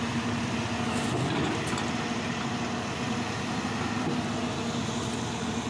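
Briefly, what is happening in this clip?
Hyundai 225 LC crawler excavator's diesel engine running steadily while it works.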